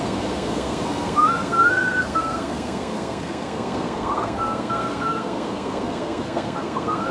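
A short whistled phrase, a rising glide followed by a few level notes, repeated three times about three seconds apart, over a steady background hiss.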